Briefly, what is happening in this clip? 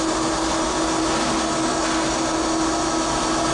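CNC vertical milling machine running with its spindle turning: a steady whirring hum with one constant pitched tone, while a slip of paper is used to touch off the tool.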